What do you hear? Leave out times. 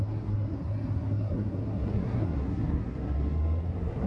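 Cabin noise inside an Embraer ERJ-135 regional jet: its twin Rolls-Royce AE 3007 turbofans running steadily with a faint whine over a low rumble as the aircraft rolls along a wet runway.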